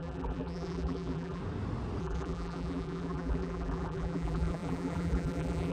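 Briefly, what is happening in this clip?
Steady city street traffic noise: a continuous rumble of passing vehicles with engine hum, and a few faint high chirps scattered through it.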